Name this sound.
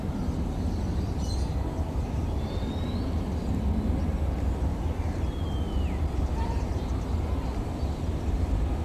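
train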